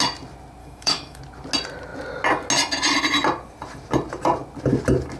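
Screwdriver and pliers tightening the screw and nut that clamp a power resistor to a heatsink: sharp metal clicks, a scraping stretch of about a second near the middle, then a run of small clicks and scrapes.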